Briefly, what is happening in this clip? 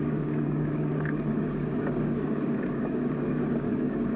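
Steady, loud ride noise from a camera mounted on a bicycle rolling along a paved path at about 15 km/h: wind and tyre rumble with a constant low hum, broken by scattered small clicks and rattles from bumps.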